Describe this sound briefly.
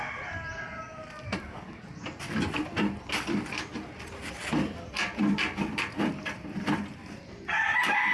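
Stanley tin snips cutting painted sheet-metal gutter, a quick run of sharp clicks with each bite of the blades.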